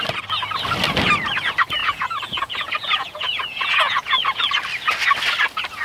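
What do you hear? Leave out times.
A flock of young meat chickens peeping continuously in a chicken tractor. Several knocks from the wooden tractor being handled break in.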